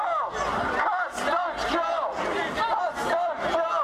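Crowd of protesters shouting, many voices overlapping at once.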